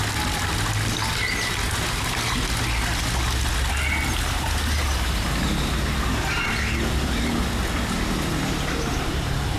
Lausanne, Parc Mon Repos - Lausanne, parc mon repos
Lausanne, Parc mon Repos, Bundesgericht